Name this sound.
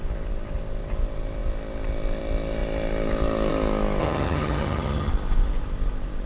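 vehicle engine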